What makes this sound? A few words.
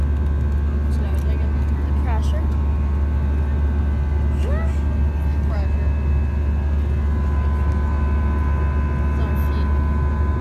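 airplane cabin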